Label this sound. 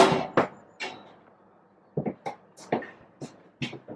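kitchenware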